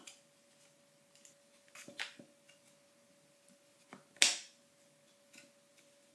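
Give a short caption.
Sharp snaps and clicks of laser-cut plywood kit pieces being worked by hand, about ten scattered through the stretch, some in quick pairs. A faint steady hum lies underneath.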